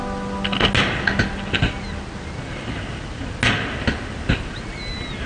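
Aerial fireworks shells bursting: two sharp bangs close together about a second in and the loudest bang just before the four-second mark, with smaller pops between and after them.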